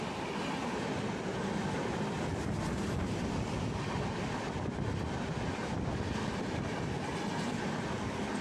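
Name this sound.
train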